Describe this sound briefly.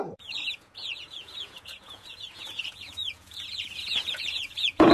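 A sequence of different animal calls.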